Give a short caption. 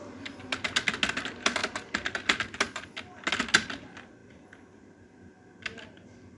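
Computer keyboard typing in fast runs of keystrokes.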